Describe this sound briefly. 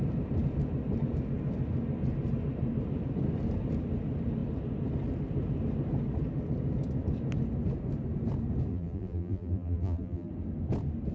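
Steady low rumble of a car's road and engine noise, heard from inside the cabin while driving. A few short sharp knocks stand out.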